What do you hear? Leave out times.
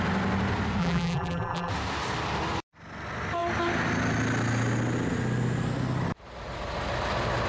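Classic Scania V8 diesel trucks driving past one after another, their 14-litre V8 engines pulling and revving, the pitch rising and falling as they go through the gears.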